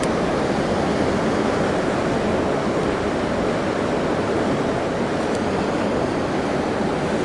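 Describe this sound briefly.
Steady rush of a wide, fast-flowing river.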